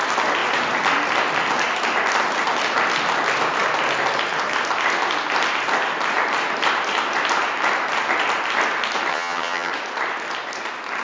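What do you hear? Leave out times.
Audience applauding.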